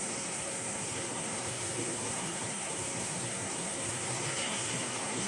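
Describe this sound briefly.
Richpeace multi-head computerized embroidery machine with chenille heads running, giving a steady mechanical noise with a fast, even rhythm of needle strokes.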